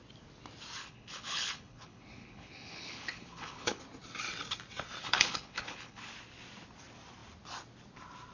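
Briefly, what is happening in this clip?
Hand gouge cutting into a plywood woodblock: short, scratchy cutting strokes.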